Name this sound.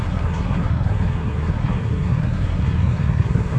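motorcycle engine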